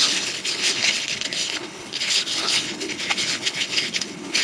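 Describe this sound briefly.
Ribbed auxiliary drive belt being worked off the engine's pulleys by gloved hands: soft rubbing and rustling of rubber and glove, with scattered small clicks and a few sharper ticks.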